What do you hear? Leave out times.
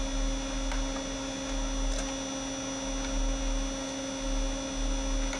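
Steady electrical hum and buzz from an amplifier test bench, with several steady pitched tones, over a low throb that pulses on and off unevenly. A few faint clicks.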